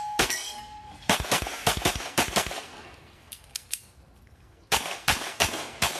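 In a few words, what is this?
pistol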